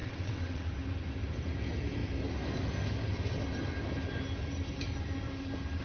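Loaded CSX coal hopper cars rolling past on steel rails: a steady heavy rumble of wheels on track, with a brief sharp metallic sound about four and a half seconds in.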